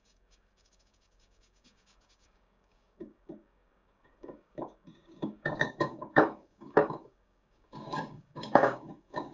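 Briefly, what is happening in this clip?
An irregular run of sharp metal knocks, clinks and rubbing, as from steel vise parts being handled and worked by hand.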